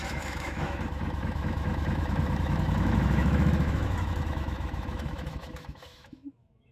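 18 hp Honda engine of a Club Car golf cart starting abruptly and running for several seconds. It grows louder, then loses power and dies, the fault by which it will not stay running.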